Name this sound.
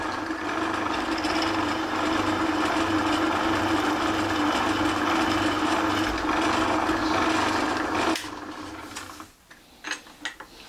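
drill press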